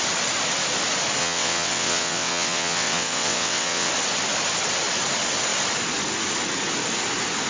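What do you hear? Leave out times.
Waterfall in high flow: heavy water rushing and churning down a wide rock slope, a steady loud rush.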